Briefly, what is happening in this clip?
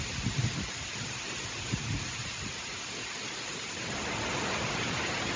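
Torrential rain pouring steadily, a dense even hiss.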